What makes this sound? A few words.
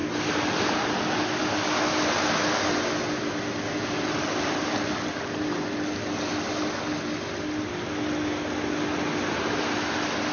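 ocean waves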